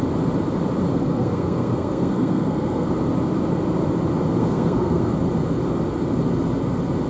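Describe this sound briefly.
Steady road and engine noise of a car driving at highway speed, heard from inside the cabin, with one brief knock late on.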